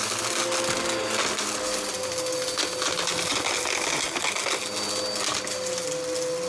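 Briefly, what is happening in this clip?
Bissell bagless upright vacuum cleaner running over carpet, its motor tone wavering as it is pushed and pulled, with crackling and crunching as the brushroll picks up bits of debris.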